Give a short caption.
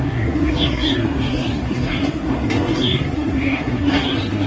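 Wild starling (jalak Hongkong) calling from a tree: a continual run of short chirps and whistles, over a steady low hum.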